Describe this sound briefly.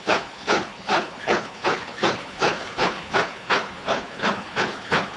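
Steam locomotive pulling away with a train of coaches.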